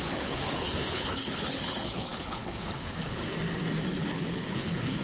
Güterzug Bahnhof Sanssouci
The sound of Germanys economic veins. Freight train... freight train.